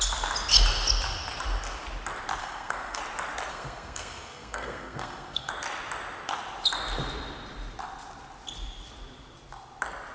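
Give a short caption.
Table tennis ball being struck back and forth, sharp hollow clicks off the rubber bats and the table during rallies.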